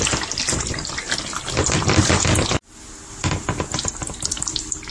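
Beef curry bubbling and sputtering in a stainless-steel pot while a wooden spatula stirs it, with a louder spell of stirring about two seconds in. After an abrupt cut the bubbling is quieter, and a sharp clink sounds as a glass pot lid is handled.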